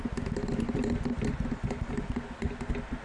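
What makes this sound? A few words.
tapping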